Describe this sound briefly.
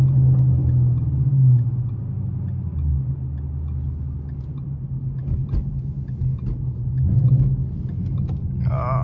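Ford Mustang 5.0 V8 heard from inside the cabin, a low engine drone while cruising. Its pitch rises and falls with the throttle.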